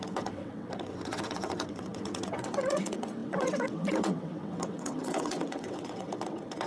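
Irregular small metal clicks, ticks and rattles of a steel hard-drive bracket and its tiny screws being handled and fitted by hand.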